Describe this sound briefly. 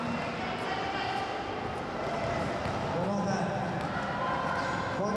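Basketballs bouncing on an indoor court amid many voices chattering and calling, echoing in a large hall.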